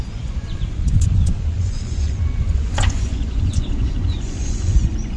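Low steady rumble with faint, short bird chirps above it, and one sharp click about two and a half seconds in.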